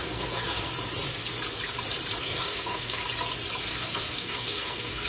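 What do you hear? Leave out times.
Kitchen tap turned on, water running steadily into the sink.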